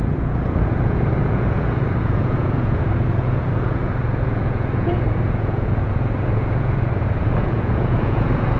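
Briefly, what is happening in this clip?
Steady street traffic noise, with a low motor hum over road noise.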